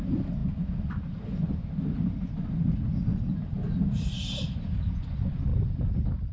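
Sumpter Valley Railroad train rolling past, its freight cars making a steady low rumble, with a short hiss about four seconds in.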